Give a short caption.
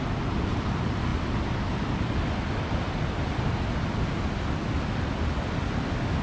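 Fast mountain river rushing over rocky rapids: a steady, full whitewater rush.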